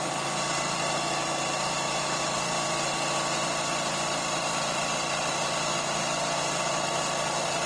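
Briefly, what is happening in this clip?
Ditch-digging machine's engine running steadily, its pitch unchanging.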